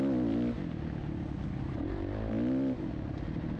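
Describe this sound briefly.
Motocross dirt bike engine, heard from on board the bike, revving hard and dropping back again and again as the rider accelerates, shifts and slows for jumps and turns.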